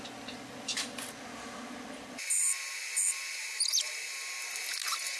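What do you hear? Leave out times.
Rosin-core solder melting onto a circuit board's connector pins under a soldering iron.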